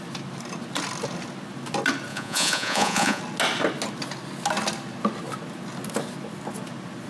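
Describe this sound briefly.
Metal tools and engine parts clinking and knocking during serpentine belt removal.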